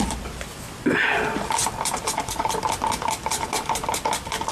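A wooden craft stick stirring resin in a thin plastic cup, clicking against the cup's wall several times a second. The clicks start after a single louder knock about a second in.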